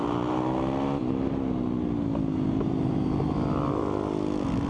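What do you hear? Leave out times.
Stomp 140 pitbike's single-cylinder four-stroke engine at racing revs, its pitch climbing hard through each gear and dropping away when the throttle is shut for corners, again and again, heard from on board.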